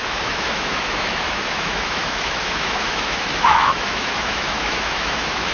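River water rushing over a low weir and around stepping stones: a steady, even rush of white water, with one brief sharper sound about three and a half seconds in.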